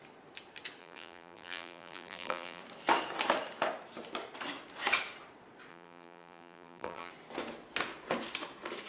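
Aluminium antenna mounting brackets knocking and clinking as they are handled and set down in a cardboard box. A few bright ringing clinks come about half a second in, a short lull follows a little past the middle, then more knocks near the end.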